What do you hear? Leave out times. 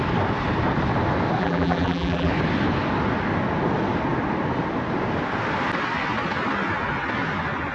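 Steady road and tyre noise from a car driving along a street.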